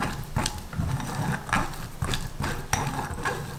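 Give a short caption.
Silicone spatula pressing and scraping thick orange pastry cream through a fine metal mesh sieve into a glass bowl: a long run of quick soft scrapes and taps.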